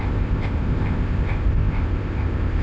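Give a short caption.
Steady low rumble of a Honda car's engine and tyres, heard from inside the cabin as it is driven slowly. A few faint ticks sound here and there.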